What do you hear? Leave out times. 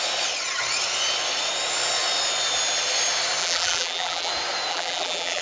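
Electric miter saw starting with a high whine and cutting wood.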